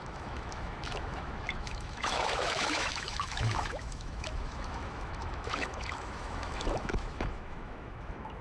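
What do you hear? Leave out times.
Water splashing and swirling as a landing net is worked through shallow sea water and a sea trout is scooped in, thrashing in the mesh.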